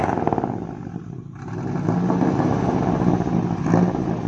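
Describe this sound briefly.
Toyota Kijang engine revved through a newly fitted aftermarket header and dual-tip exhaust, loud.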